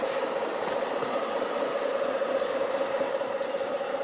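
A motor running steadily, with a constant mid-pitched tone over an even hiss.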